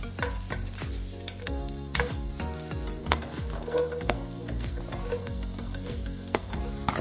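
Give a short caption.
Garlic, ginger and sliced onion sizzling in hot oil in a stainless steel pan, with frequent sharp clicks and scrapes of a wooden spatula as the onion is pushed in and stirred.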